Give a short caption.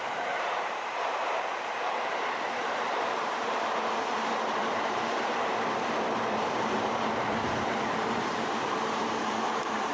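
Joban Line trains passing close below.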